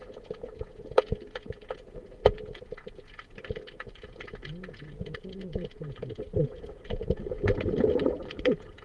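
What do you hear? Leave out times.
Muffled underwater sound through a submerged camera: scattered sharp clicks and knocks over a faint steady hum.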